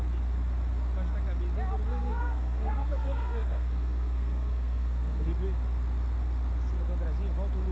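A loud, steady low hum with no change in pitch or level, with faint voices underneath it.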